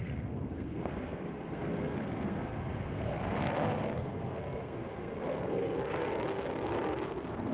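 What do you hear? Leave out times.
Loud jet noise from the Lockheed Martin F-35A Lightning II's single F135 afterburning turbofan through a display pass, running in afterburner.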